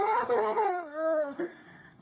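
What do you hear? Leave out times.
Four-month-old baby laughing in high, wavering squeals: three long bursts, with a short one just before the last.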